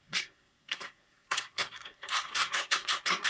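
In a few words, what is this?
ratchet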